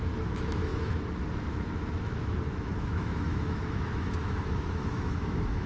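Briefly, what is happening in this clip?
Stock Arrma Infraction V2 RC car's brushless electric motor and drivetrain whining at speed as the car shoots past and races away.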